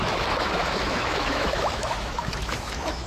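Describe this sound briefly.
Kayak moving down a flowing river: water rushing and splashing around the hull.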